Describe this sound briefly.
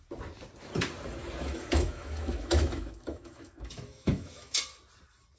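Wardrobe doors being pulled open.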